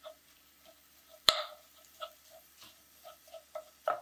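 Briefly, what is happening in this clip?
Food sizzling in a frying pan while a utensil stirs it, with sharp clicks and scrapes of the utensil against the pan.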